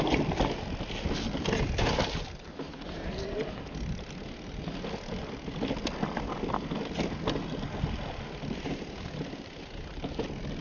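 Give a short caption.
Fantic Integra 180 electric mountain bike riding a dirt singletrack, heard from a bike-mounted action camera: tyres rolling over the dirt and the bike rattling with many small clicks over bumps, with wind rumbling on the microphone.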